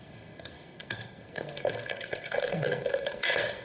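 Steel spoon stirring milk in a glass jug: rapid clinks of the spoon against the glass with the milk swirling. It starts about one and a half seconds in, with one louder clink near the end.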